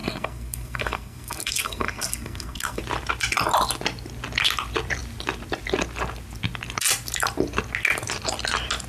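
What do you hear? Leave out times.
Close-up eating sounds of a person biting into and chewing a round Trolli galaxy jelly gummy.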